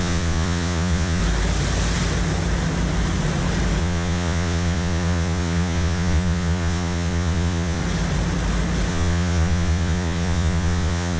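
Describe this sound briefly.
Loud, steady rush of churning whitewater from an artificial standing surf wave pouring through its concrete channel, with a constant low rumble underneath.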